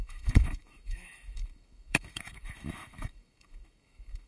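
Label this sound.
footsteps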